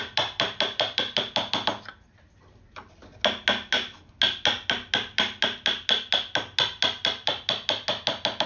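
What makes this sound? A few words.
chisel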